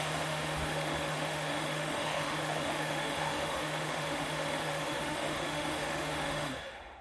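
Electric blender running steadily at one speed, mixing ground puppy kibble, milk powder and warm water into a liquid feed, then switched off about six and a half seconds in and winding down.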